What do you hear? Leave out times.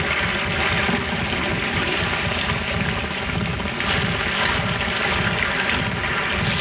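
Droning soundtrack.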